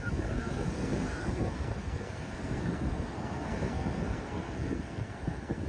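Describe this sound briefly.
Heavy shorebreak surf crashing and washing up the sand, a steady roar of breaking water, with wind buffeting the microphone.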